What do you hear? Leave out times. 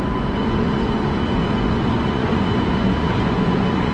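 Indian Railways electric locomotive hauling a passenger train slowly past on the adjacent track.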